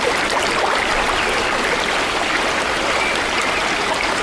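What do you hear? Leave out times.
Shallow stream flowing steadily: a continuous rush of running water with fine little splashes and trickles throughout.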